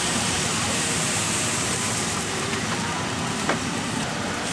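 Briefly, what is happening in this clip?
Steady sizzling hiss of takoyaki batter being poured onto a hot cast-iron takoyaki plate.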